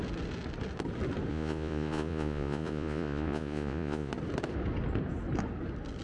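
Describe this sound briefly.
Fireworks display: a constant low rumble of overlapping bursts, with many sharp crackles and pops throughout.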